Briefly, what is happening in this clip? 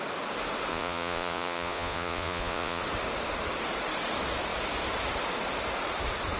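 Small sea waves washing onto a rocky shore: a steady rush of surf with no single breaking wave standing out.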